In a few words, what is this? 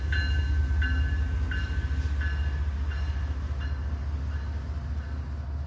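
locomotive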